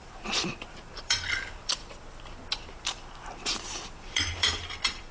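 Metal spoon and fork clinking and scraping against ceramic plates as food is scooped up: a handful of sharp clinks, the two loudest close together about four seconds in.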